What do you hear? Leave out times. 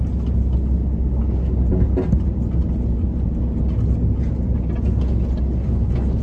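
Car driving on a sandy dirt track, heard from inside the cabin: a steady low rumble of engine and road.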